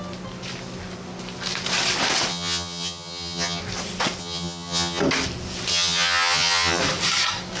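A shovel scooping and dumping dry cement-and-sand mix into a bucket: scrapes and knocks of the blade, with a longer pour of the dry mix about five and a half seconds in.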